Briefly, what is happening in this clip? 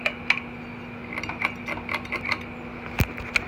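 52-inch ceiling fan running with a steady hum while its pull chain is worked: several sharp clicks.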